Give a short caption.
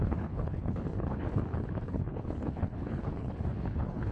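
Steady road and wind noise from a car driving along, mostly a low rumble, with wind buffeting the microphone.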